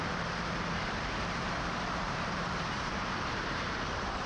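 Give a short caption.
Subaru Impreza WRX STi's turbocharged flat-four engine running hard at racing speed, buried in loud, steady tyre, road and wind noise from a camera mounted low on the outside of the car.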